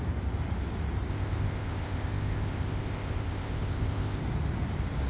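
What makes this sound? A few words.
diesel locomotive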